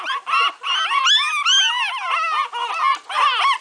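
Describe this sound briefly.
Shih Tzu puppies whining and whimpering, a steady stream of short high-pitched cries that rise and fall, several at once.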